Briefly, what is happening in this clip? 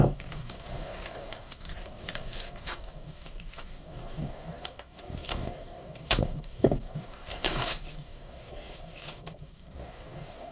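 Foil wrapper of a Topps Gypsy Queen baseball card pack being torn open and crinkled by hand, an irregular run of sharp rips and crackles.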